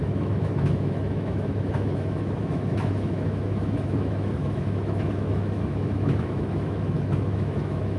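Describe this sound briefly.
Indesit IDC8T3 condenser tumble dryer running mid-cycle: a steady motor and fan hum as the drum turns, with frequent irregular light clicks from the tumbling load.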